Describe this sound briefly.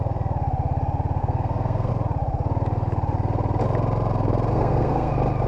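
Yamaha Sniper 155 underbone motorcycle's single-cylinder four-stroke engine running steadily while it is ridden over a rough dirt trail.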